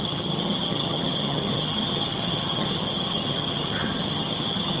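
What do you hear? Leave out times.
Night insects.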